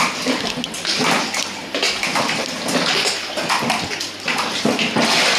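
Koi pond water sloshing and splashing, stirred by a man wading in it, with small splashes and knocks throughout. The splashing grows heavier over the last second or so.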